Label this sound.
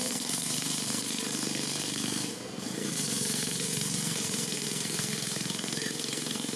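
engine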